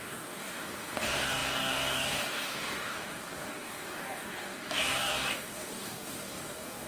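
Juki industrial sewing machine stitching in two short runs, one of a little over a second about a second in and a shorter one about four and a half seconds in, its motor giving a pitched whine over a steady background noise.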